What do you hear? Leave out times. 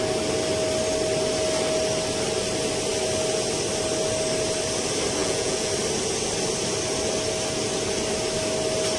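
Steady drone of running machinery, ventilation fans and air-conditioning plant, a constant rushing noise with a steady mid-pitched hum through it.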